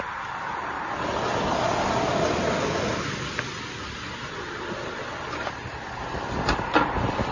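Carrier outdoor air-conditioner condenser running, its fan blowing air and compressor on, back in operation after a failed run capacitor was replaced; rain falls around it. A rushing noise swells and fades about one and a half to two and a half seconds in, and a few light knocks come near the end.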